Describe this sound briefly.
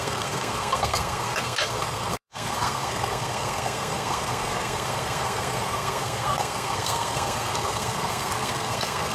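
Steady low kitchen hum, with a few light clicks of a utensil against the pan as the simmering ground-pork and tomato mixture is stirred.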